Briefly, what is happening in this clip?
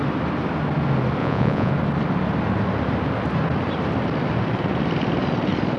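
Steady city road traffic: the continuous hum of cars driving past on a busy street.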